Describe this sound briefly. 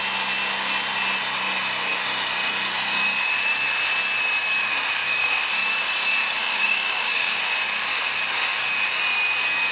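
Power drill spinning a foam buffing pad over a wet, lacquered burl-wood trim panel: the motor starts and runs at a steady high whine with the pad rubbing the surface.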